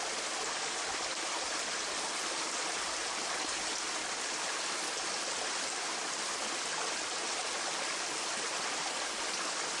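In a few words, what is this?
stream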